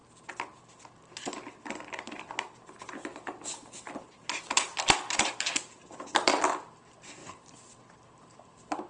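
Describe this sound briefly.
Dog pawing at a hard plastic treat-puzzle board: rapid clattering and scraping of claws on plastic, with the plastic bone-shaped pieces knocking. It comes in bursts with short pauses.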